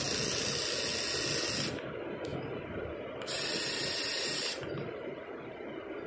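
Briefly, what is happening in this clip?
Philips S3122/55 electric shaver running with its pop-up trimmer raised.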